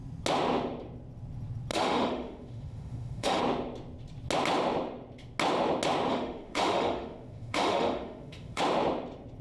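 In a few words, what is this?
pistol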